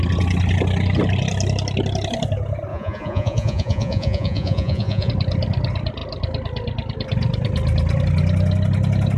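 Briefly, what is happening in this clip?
Engine of an abra, a wooden Dubai Creek water taxi, running steadily underway.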